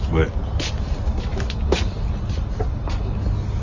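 Steady low rumble with a few light knocks and taps, from a rear spoiler being carried and handled.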